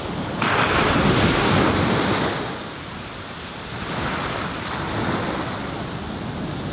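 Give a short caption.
Low ocean waves breaking and washing up a sandy beach.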